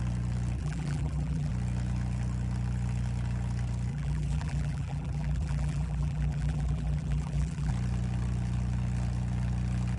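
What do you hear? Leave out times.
Engine running loud and steady.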